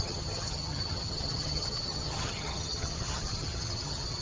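Insects trilling in one steady, high-pitched tone with a slight pulse, over a low rumble.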